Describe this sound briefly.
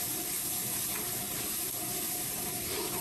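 Tomato paste and mushrooms frying in olive oil in a stainless steel stockpot, with a steady sizzling hiss while a spatula stirs; a few sharp clacks of the spatula against the pot.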